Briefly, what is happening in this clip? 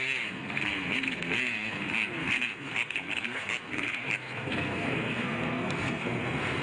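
A crowded pack of off-road dirt bike engines idling and revving all at once, many throttles blipping over one another as the riders work through a muddy, congested section.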